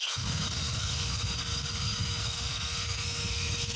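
Flex PD 2G 18.0-EC HD 18 V brushless cordless drill running unloaded in first gear without turbo, at about 565 rpm, with a contact tachometer pressed to the spinning bit. It starts a moment in and runs at a steady pitch, with a constant whine, until it cuts off at the end.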